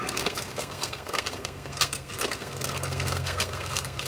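Scissors snipping at a thin plastic comic bag, with faint crinkling and small crackles of the plastic. The scissors are cutting poorly, chewing at the bag rather than slicing cleanly.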